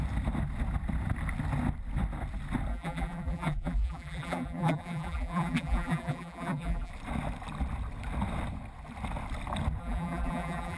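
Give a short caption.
Kayak surfing through breaking waves: rushing whitewater and spray splashing over the bow, with wind buffeting the microphone.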